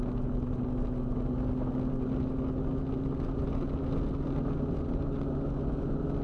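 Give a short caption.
Microlight trike's engine and propeller running steadily in flight.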